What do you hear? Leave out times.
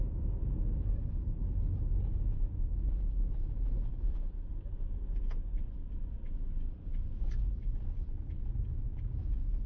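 A car driving on a road: a steady low rumble of engine and tyres.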